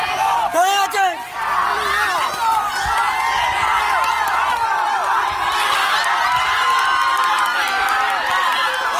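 Crowd of players and onlookers shouting and cheering on a tug-of-war, many voices overlapping, with one loud shout about half a second in.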